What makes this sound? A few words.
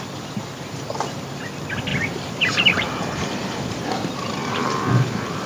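outdoor ambience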